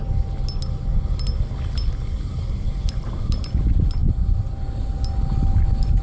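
Wind buffeting the microphone in uneven gusts, stronger in the second half, with scattered light clicks and a faint steady tone underneath while a spinning reel is wound in.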